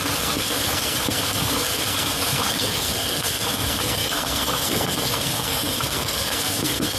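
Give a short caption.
Liquid boiling in a cooking pot.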